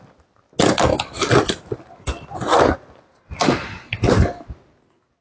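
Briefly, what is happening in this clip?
Handling noise from handbags being rummaged through: bursts of rustling and fumbling of a purse's fabric and contents.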